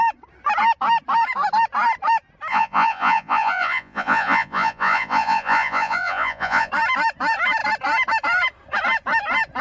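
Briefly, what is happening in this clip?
A large flock of geese honking, a dense chorus of many overlapping calls, broken off briefly a few times.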